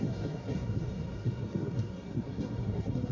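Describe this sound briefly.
Indian express train running at speed, heard from the coach doorway: a steady rumble with wheel clatter on the rails.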